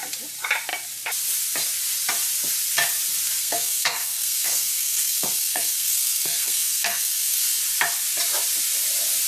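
Wooden spatula stirring chopped kale and grated coconut in a hot nonstick pan, with a steady sizzle of frying. Irregular clicks and scrapes come as the spatula knocks against the pan, and the sizzle grows steadier about one and a half seconds in.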